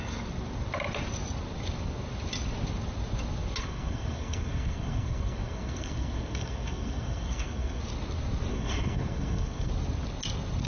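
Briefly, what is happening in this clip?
Metal spoon clinking and scraping against a frying pan while stirring dried anchovies.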